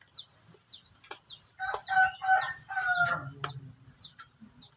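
A rooster crows once, about two seconds in, a drawn-out call of several segments that falls in pitch at the end. Small birds chirp repeatedly throughout, short high chirps about twice a second.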